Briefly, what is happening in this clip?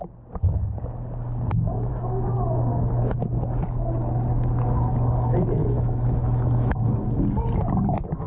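Muffled underwater sound of bathwater picked up by a camera held below the surface: a few splashes and knocks as it goes in.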